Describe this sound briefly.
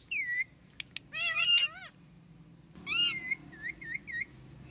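Two Indian ringneck parrots (rose-ringed parakeets) calling back and forth, with quick whistled and chirping calls that slide up and down in pitch, broken by clusters of short, harsh screeches.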